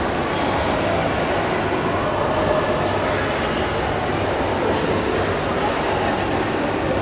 Tate Modern - London, UK - Tate Modern Turbine Hall